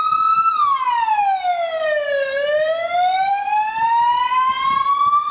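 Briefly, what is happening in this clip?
Vehicle siren wailing.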